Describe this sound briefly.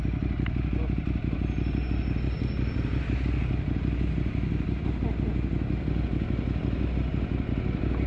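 Ducati motorcycle with a Termignoni exhaust idling steadily with a deep, even rumble while stopped.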